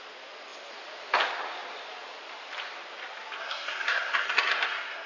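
Echoing background noise of a large indoor climbing hall, with one sharp knock about a second in and a quick run of clattering knocks and clicks around four seconds in.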